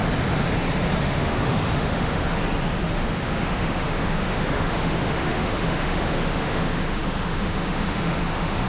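Steady rush of water from a waterfall pouring through rock.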